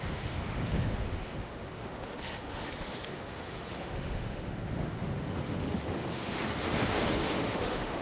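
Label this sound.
ocean waves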